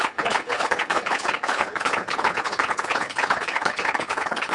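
Live audience applauding, dense steady clapping from many hands.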